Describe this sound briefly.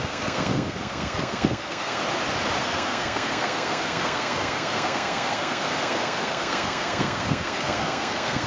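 Water pouring over the Saville Dam spillway weir in a steady, loud rush: the reservoir is full and overflowing with spring snowmelt and heavy rain.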